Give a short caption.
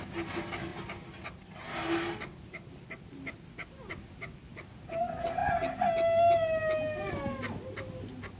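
Chukar partridges calling.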